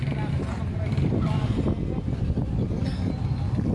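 Many motorcycle engines running together in a dense crowd of riders, with voices mixed in.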